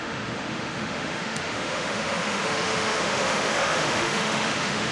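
Intercity passenger train rolling past along the platform: a steady noise of wheels and running gear that grows a little louder about one and a half seconds in.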